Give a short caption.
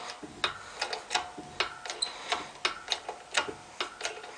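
A shop press being worked to push the crankshaft out of a snug bearing in an opposed-twin engine block.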